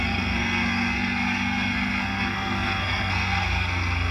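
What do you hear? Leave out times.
Formula Vee race car's air-cooled Volkswagen flat-four engine running at low revs, heard from the open cockpit while the car rolls slowly.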